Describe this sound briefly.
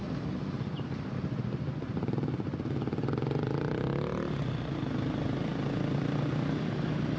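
Hero XPulse 200 4V single-cylinder motorcycle ridden on the road, its engine running steadily under wind noise.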